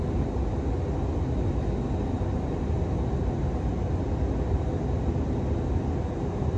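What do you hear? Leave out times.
Steady cabin noise inside an Airbus A319-100 on its approach: the drone of its CFM56 engines and rushing air, mostly a low rumble, with a faint steady high whine over it.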